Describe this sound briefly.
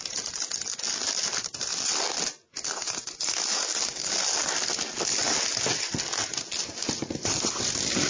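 Clear plastic shrink-wrap crinkling and tearing as it is picked at and peeled off a workbook folio by hand. The crackle is continuous and irregular.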